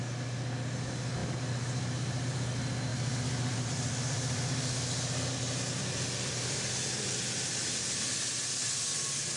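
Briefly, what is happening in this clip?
Metra commuter train passing: bilevel coaches roll by over a steady drone from the diesel locomotive.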